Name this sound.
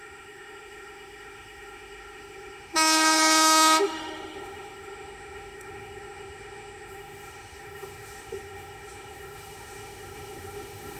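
train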